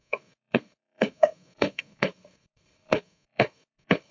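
Stylus tapping on a tablet screen while writing by hand: about a dozen short, sharp clicks at an uneven pace.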